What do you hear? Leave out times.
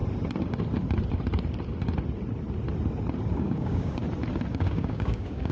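Fireworks display going off in a dense, continuous barrage of bangs and crackles.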